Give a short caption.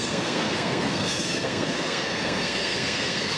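Freight cars of two trains rolling past each other: a steady rumble and rattle of wheels on rail, with thin high-pitched wheel squeal coming and going as the cars take the curves and switches.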